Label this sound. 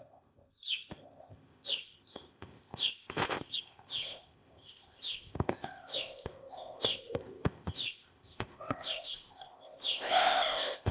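bird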